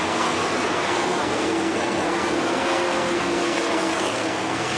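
A pack of dirt-track stock cars racing at speed: many engines running hard together, a loud steady din with engine notes drifting up and down in pitch as cars pass.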